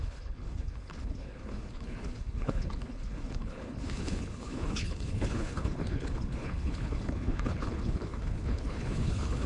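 Wind rushing over the microphone of a mountain bike speeding down a dirt jumps trail, with a few sharp knocks from the bike along the way.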